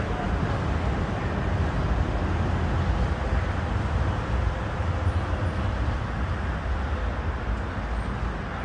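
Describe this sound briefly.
Docklands Light Railway train running past on the viaduct and receding, over continuous road-traffic noise.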